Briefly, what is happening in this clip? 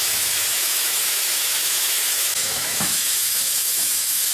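Steam locomotive No. 340 'Frederick North', a 1945 Stephenson-built 0-6-0, hissing loudly with escaping steam.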